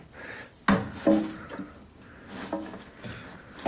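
A man's voice in short wordless sounds, murmurs and exclamations: one about a second in, another just after, and a sharp one near the end. Faint room tone lies between them.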